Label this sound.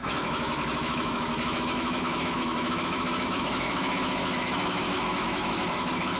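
outboard motor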